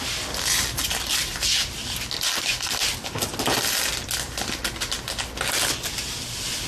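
Pokémon trading cards rustling and clicking as they are slid off the stack and flipped through in the hands one at a time, in irregular crinkly bursts.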